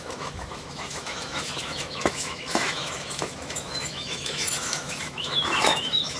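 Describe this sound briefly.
A husky panting, with rustles and a few sharp clicks from the red dog harness being handled and fitted.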